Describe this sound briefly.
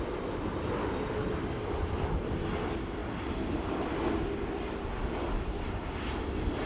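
Airbus A330-323 airliner on final approach.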